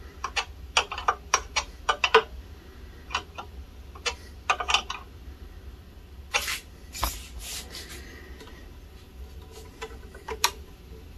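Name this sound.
wrench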